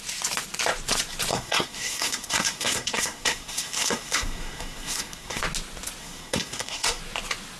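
A deck of tarot cards being shuffled by hand: a run of irregular, sharp card clicks and snaps.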